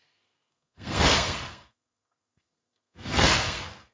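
A man breathing out heavily twice, close to the microphone: two hissing rushes of breath, each about a second long, about two seconds apart.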